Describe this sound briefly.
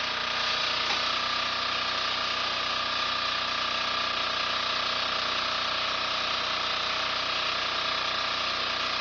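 Single-cylinder KOOP diesel engine of a log splitter running steadily at a constant speed, driving the hydraulic pump.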